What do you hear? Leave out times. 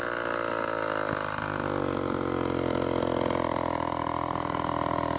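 Power Products AH-81 two-stroke engine of a vintage Mono chainsaw running under load as its chipper chain cuts through a log, the engine pitch wavering.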